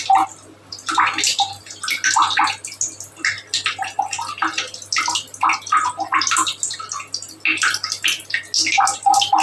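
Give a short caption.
Water dripping and trickling from a wall tap while a cat laps at it: a quick, irregular run of small wet drips and licks.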